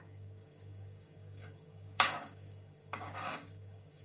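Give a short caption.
A cabbage leaf being laid and spread on a ceramic plate by hand.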